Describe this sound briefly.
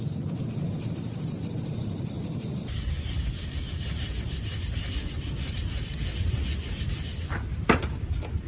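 Crushed ore being shaken and worked through a 60-mesh sieve: a steady rasp of fine grit rubbing over the wire screen.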